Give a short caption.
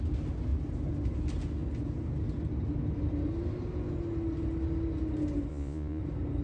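Scania K280UB city bus on the move, heard from inside its rear cabin. Its rear-mounted diesel engine and driveline keep up a steady rumble, with whining tones that glide up and down in pitch several times.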